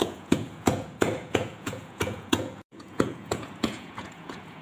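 A hand slapping and beating wet flour dough in a plastic bowl, about three strokes a second, the strokes growing softer near the end.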